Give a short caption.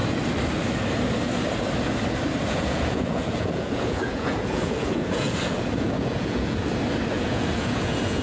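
Freight train of autorack cars rolling past, with a steady rumble and wheels clattering over the rail joints. After a cut there is a lower rumble.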